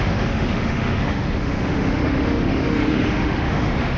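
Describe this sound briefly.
Vehicle driving off-road: a steady engine and tyre rumble over a dirt road, with wind noise, the engine hum rising and falling a little.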